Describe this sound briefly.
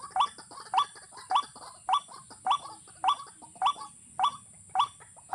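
A bird's call.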